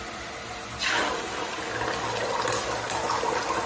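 Beaten eggs poured into a small pan of hot fat, starting to sizzle and fry about a second in, with a few light clicks of the bowl against the pan.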